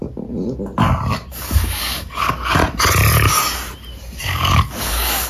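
French Bulldog making noisy breathing and throat sounds as it chews and mouths a rubber ring toy, in several bursts from about half a second in.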